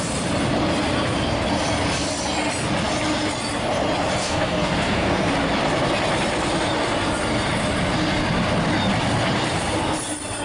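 Norfolk Southern intermodal freight train's well cars and flat cars rolling past, with steady wheel-on-rail noise and a brief high squeal about three and a half seconds in. The noise falls away near the end as the last car goes by.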